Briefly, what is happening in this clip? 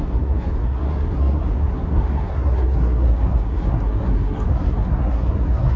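Wind buffeting the microphone outdoors, a steady low rumble with an uneven, fluttering level.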